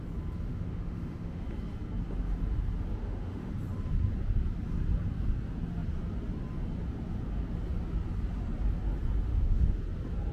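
Steady low rumble of city street ambience, with a faint steady hum.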